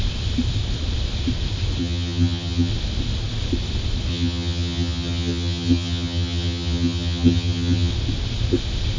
Contact microphone on a log in water near waterfall.
AKG c411, MixPreII